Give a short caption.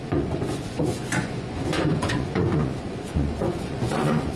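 A metal fuel tank being manoeuvred by hand into its bay under a car's body: irregular knocks, clunks and scraping rubs of metal against metal.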